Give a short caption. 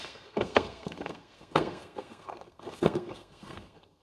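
Plastic clicks, knocks and rattles of a car's air filter box being unclipped and worked loose from its intake hose.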